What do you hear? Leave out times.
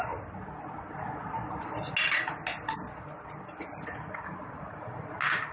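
A spoon clinking and scraping against a steel pan as rose petals are stirred into cooking sugar syrup, in irregular knocks.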